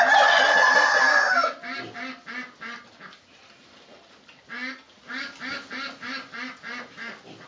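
Pigs vocalising in a straw pen: a loud squeal for about two seconds at the start, then runs of short low grunts, about four a second.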